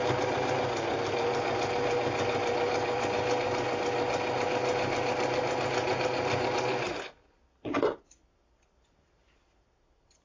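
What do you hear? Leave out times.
Electric domestic sewing machine stitching a folded fabric edge.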